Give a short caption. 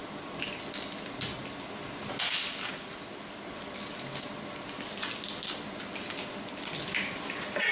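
Soft handling sounds of minced meat being pressed by hand into a horn-shaped pepper.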